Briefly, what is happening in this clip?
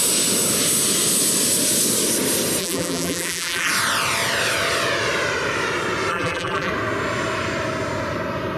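Electric ducted-fan model jet at high power: a loud rushing roar with a thin high fan whine.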